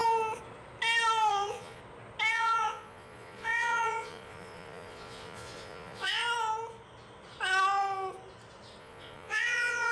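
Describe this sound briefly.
A cat meowing over and over.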